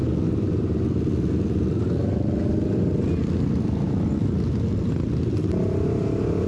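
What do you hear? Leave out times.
Sport motorcycle engine and exhaust heard from the rider's seat in a group of riding motorcycles, a dense steady low rumble.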